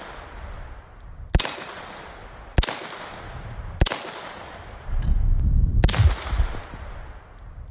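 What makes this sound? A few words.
rifle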